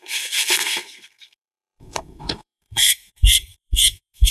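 Gloved fingers handling a small plastic lip gloss bottle: a soft rubbing at first, a sharp click about two seconds in, then five short plastic scrapes about half a second apart as the screw cap is twisted on.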